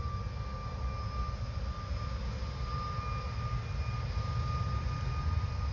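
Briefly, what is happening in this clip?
Boeing 737 jet airliner's engines on the runway: a steady high-pitched whine over a low rumble and wind noise.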